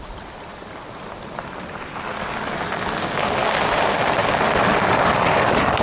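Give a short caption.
SUV driving on a gravel track.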